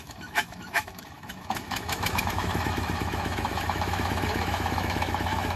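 Hand-cranked diesel engine of a walking farm tractor being started by two men: a few sharp knocks as the crank is swung, then the engine catches about one and a half seconds in and settles into a steady, fast chugging run.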